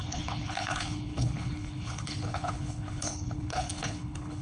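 Small plastic clicks and knocks from a night-vision goggle battery pack's case being opened and handled, scattered irregularly, with one sharp click about three-quarters of the way through. A low steady hum runs underneath.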